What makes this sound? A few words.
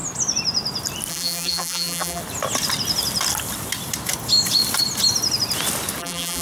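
songbird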